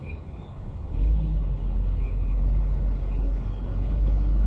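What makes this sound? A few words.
heavy machinery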